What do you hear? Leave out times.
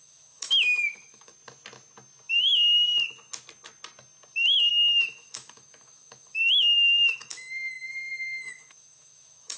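Hand-cranked mechanical singing bird automaton.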